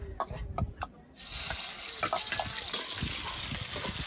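A few knocks of a utensil, then about a second in pork meets hot fat in a pan and starts sizzling steadily as it is stir-fried, with occasional clacks of the spatula against the pan.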